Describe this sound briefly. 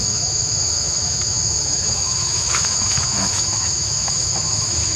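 Steady, high-pitched drone of a forest insect chorus, holding two constant pitches, over a low rumble.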